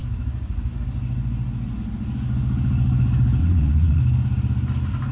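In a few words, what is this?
vehicle engine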